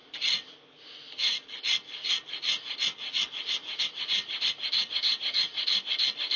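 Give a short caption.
Hand file rasping along a knife blade clamped in a vise.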